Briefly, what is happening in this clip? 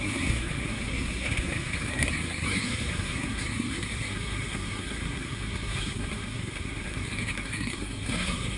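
Pit bike engine running steadily as the bike rides along a rough dirt trail.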